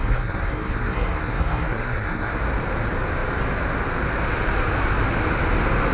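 Steady engine rumble and machinery noise on a roll-on/roll-off ferry's enclosed vehicle deck, packed with trucks.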